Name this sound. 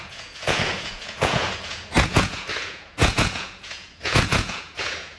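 gunshot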